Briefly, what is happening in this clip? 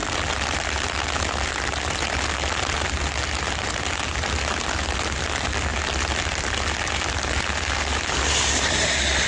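Steady rain falling, an even hiss.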